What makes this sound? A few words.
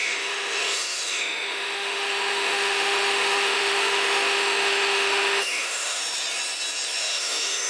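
table saw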